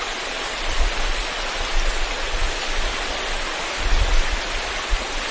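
Steady rushing noise like running water, with low rumbles coming and going.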